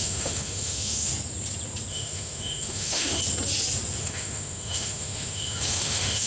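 Steady high-pitched insect drone, with a few short faint bird chirps and occasional brief rustles.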